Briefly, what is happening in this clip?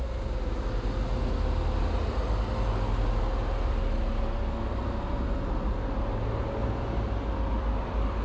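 Nazgul Evoque 5-inch FPV quadcopter on Foxeer Donut toroidal props, motors and props giving a steady, fairly low-pitched whine that wavers slightly with throttle.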